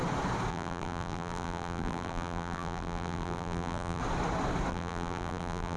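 Steady background noise, an even low rumble with no distinct events.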